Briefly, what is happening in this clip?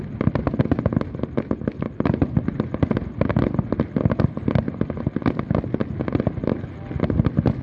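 Fireworks display.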